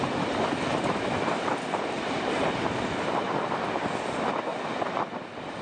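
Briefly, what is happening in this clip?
Steam-hauled passenger train running at speed, heard from an open coach window.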